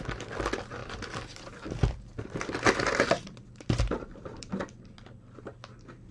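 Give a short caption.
Foil-wrapped baseball card packs crinkling and rustling as they are pulled from the cardboard box and set down in stacks on the table.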